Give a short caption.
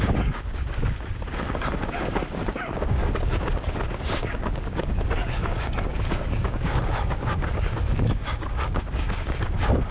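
Wind buffeting the microphone of a camera carried by a running racer: a loud, steady low rumble with rough crackling above it.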